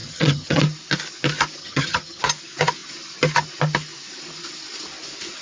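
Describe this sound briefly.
Kitchen utensils and dishes clicking and knocking during food preparation.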